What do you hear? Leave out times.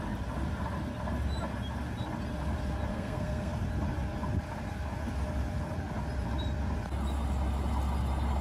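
Shantui DH17C2 LGP crawler bulldozer's diesel engine running steadily under load as it pushes a mound of sand, with light clinking from its tracks.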